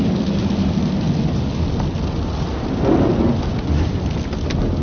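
BMW E39 528i's 2.8-litre straight-six engine running under load, heard from inside the cabin over a loud rumble of tyres and spray on a very wet track, swelling about three seconds in.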